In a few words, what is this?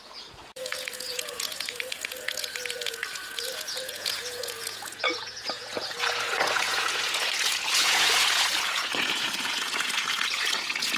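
pouring water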